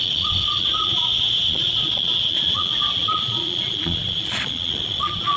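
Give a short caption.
A steady, high-pitched drone of evening insects such as crickets.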